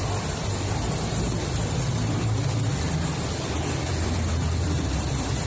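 Steady low rumble and hiss of exhibition-hall background noise.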